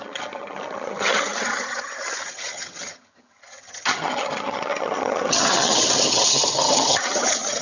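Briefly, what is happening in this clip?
Skateboard tricks on a wooden floor: sharp tail pops, clattering board landings and wheels rolling.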